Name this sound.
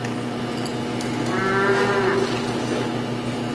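calf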